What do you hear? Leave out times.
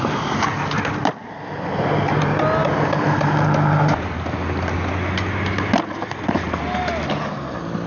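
Skateboard wheels rolling on smooth concrete, broken by several sharp clacks and slaps of the board hitting the ground.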